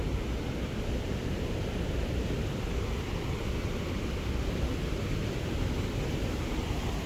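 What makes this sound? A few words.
waterfall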